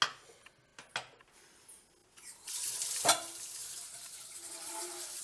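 Kitchen sounds: two light knocks of utensils, then a steady sizzling hiss from about two and a half seconds in that runs on loudly.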